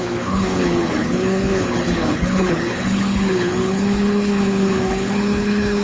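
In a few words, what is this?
blender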